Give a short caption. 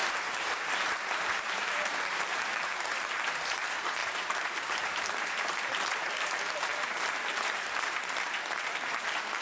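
Audience applauding steadily: sustained hand clapping from a hall full of people after a speech ends.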